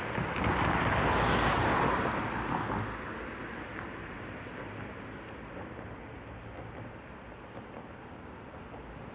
Burgstraße, Giebichenstein, Halle (Saale), Deutschland - Burgstraße, Halle (Saale) - cars passing on a cracked road
Burgstraße, Halle (Saale) - cars passing on a cracked road. [I used the Hi-MD-recorder Sony MZ-NH900 with external microphone Beyerdynamic MCE 82]
Halle, Germany, March 2012